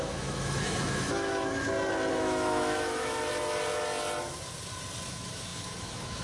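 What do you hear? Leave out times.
Diesel freight locomotives running close by.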